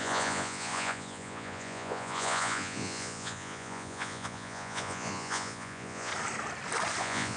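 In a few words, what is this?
waves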